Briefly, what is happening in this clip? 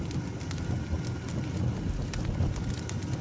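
Split firewood burning in a small fire pit, crackling with sharp pops scattered throughout over a steady low rush of flame.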